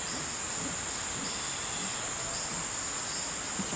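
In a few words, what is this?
howler monkey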